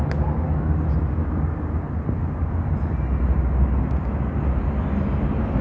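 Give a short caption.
Steady low rumble of outdoor background noise, without distinct events.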